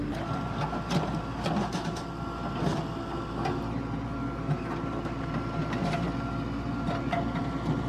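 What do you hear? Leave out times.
JCB 3CX backhoe loader's diesel engine running under hydraulic load.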